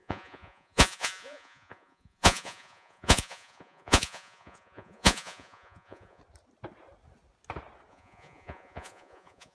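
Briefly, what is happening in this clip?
Shotgun shots in a rapid course of fire.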